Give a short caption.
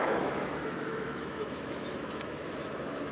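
Motor traffic passing.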